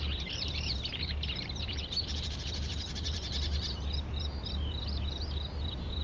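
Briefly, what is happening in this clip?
Small birds chirping and twittering, many short calls, with a steady high whine and a low hum underneath.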